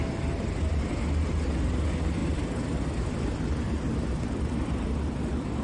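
Steady low rumble of outdoor street background noise, with no single event standing out.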